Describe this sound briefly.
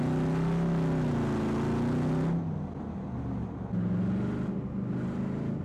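A 1999 Ford F-150 heard from inside the cab while driving at road speed.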